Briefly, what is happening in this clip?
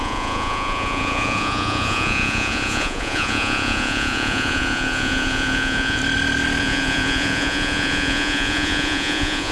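Motorcycle engine pulling up a hill.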